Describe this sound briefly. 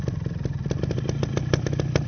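Beta trials motorcycle engine running and being revved.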